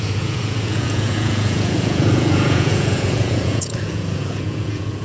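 Motor engine running steadily with a low hum, growing louder around the middle, with one sharp click about three and a half seconds in.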